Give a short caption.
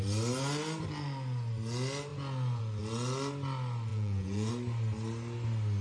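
Suzuki Mehran's small three-cylinder petrol engine being revved over and over.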